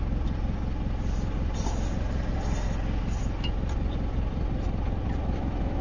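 Truck engine idling steadily, heard from inside the cab. A few faint short chewing noises sit on top.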